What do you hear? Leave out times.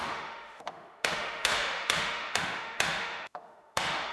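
Hammer blows on a wooden block set on a wooden handrail, driving the top rail down onto black aluminum spindles; each blow rings on briefly.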